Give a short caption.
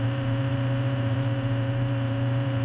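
Heavy diesel engine and hydraulics of a 400-plus-horsepower tracked stump destroyer running hard and droning steadily while its rotating cutter head grinds Sitka spruce stumps into chips.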